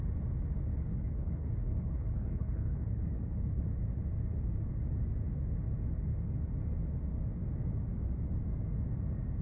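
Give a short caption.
Tohoku Shinkansen train running steadily, heard inside the passenger cabin: an even, continuous low rumble of running noise with a faint steady hum over it.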